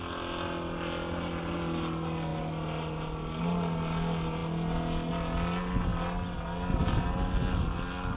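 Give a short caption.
Engine and propeller of a 35% scale Yak radio-controlled aerobatic model airplane flying at a distance.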